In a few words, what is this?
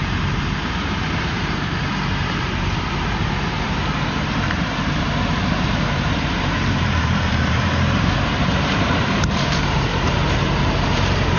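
truck engine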